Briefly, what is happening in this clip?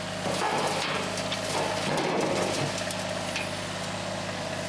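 Steady hum of engines running, from a mini excavator and a small-engined powered wheelbarrow dumper.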